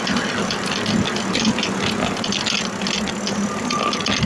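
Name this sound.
bicycle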